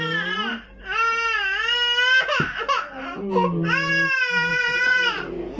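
A baby crying in three long, high-pitched wails, each rising and falling in pitch.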